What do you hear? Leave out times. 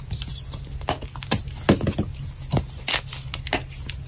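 Water-soaked chalk chunks being squeezed and crumbled by hand in a bowl: irregular crunching and crackling, with a louder sharp crack now and then.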